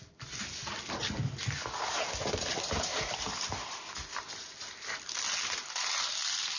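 Hands rubbing and pressing a diamond painting canvas flat, its clear plastic cover film crinkling, with the crinkling louder and brighter in the last few seconds. Sounds from the dog, which is unhappy, are also in the mix.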